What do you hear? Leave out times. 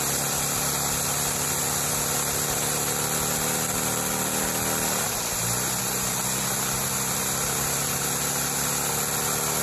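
Compact inline two-cylinder LEGO vacuum engine running fast, its pitch slowly falling and rising a few times as its speed changes.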